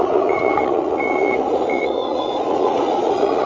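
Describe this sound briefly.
RC Caterpillar wheel loader's sound module playing a steady diesel engine sound.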